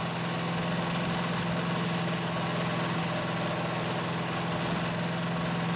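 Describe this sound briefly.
A Briggs and Stratton 5 HP single-cylinder engine on a wood chipper is pull-started on its recoil starter.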